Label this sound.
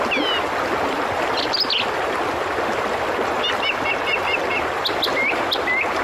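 birds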